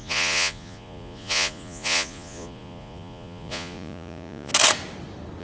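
About six short, sharp bursts of noise at irregular intervals, the longest about a third of a second and the loudest about four and a half seconds in, over a low steady background.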